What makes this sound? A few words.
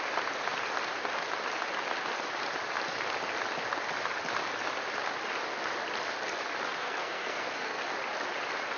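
applause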